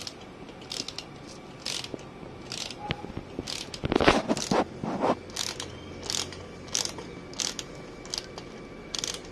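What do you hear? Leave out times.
Screwdriver tightening a worm-drive hose clamp on a motorcycle exhaust pipe.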